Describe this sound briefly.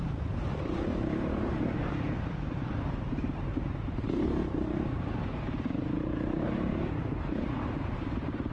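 Off-road dirt bike engine heard close up from the rider's helmet camera, running hard and rising and falling in pitch as the throttle is worked continuously over rough dirt and through tight woods, with occasional knocks.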